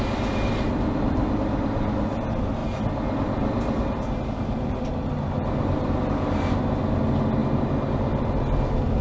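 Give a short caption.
Mercedes-Benz O530 Citaro city bus heard from inside while under way: the diesel engine runs steadily.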